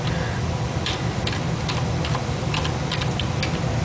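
Keys being tapped on a computer keyboard: a scattering of irregular clicks, more frequent in the second half, over a steady low hum.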